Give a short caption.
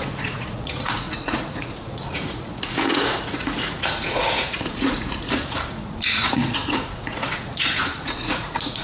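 Close-miked eating of a sauce-coated piece of corn on the cob: biting and chewing, with a string of short wet smacks and crunches at irregular intervals.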